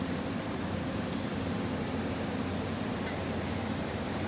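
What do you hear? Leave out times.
Steady drone with a constant low hum from the mobile rail flash butt welding machine's power unit running.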